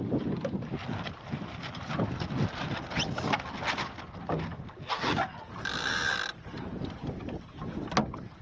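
Finn dinghy under sail: water rushing along the hull and wind on the microphone, with ropes and fittings knocking and clicking. About five and a half seconds in, a half-second rasp as a line is pulled through a block.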